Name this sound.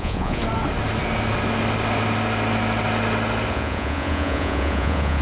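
boat engine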